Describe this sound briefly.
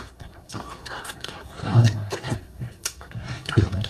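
Close-miked eating of fish curry and rice: wet mouth clicks and smacking throughout.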